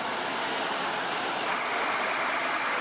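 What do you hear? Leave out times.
Heavy tractor-trailer trucks driving past on a highway, one after another. The engine and tyre noise rises and falls as each one passes.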